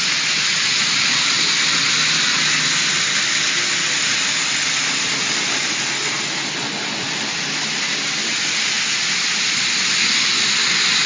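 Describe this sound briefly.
N-scale model shinkansen trains running on Kato Unitrack.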